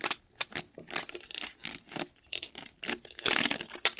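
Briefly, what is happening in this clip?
Hands squishing and stretching slime.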